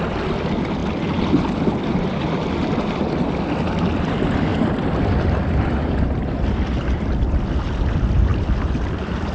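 Steady splashing and lapping of water against a kayak's hull as it moves along, with one sharp knock about a second in.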